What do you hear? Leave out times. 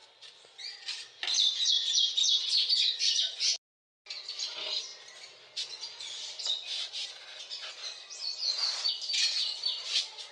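Birds chirping throughout, over the scraping and clicking of a steel trowel spreading cement mortar on the back of a wall tile.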